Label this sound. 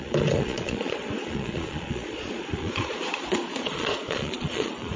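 dog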